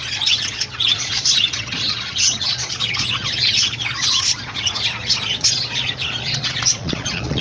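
A group of budgerigars chattering, a continuous dense stream of short high chirps and warbles.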